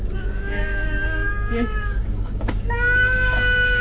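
Two long, steady bleats from a sheep or goat-type farm animal: the first starts about half a second in and lasts over a second and a half, and the second follows about a second later.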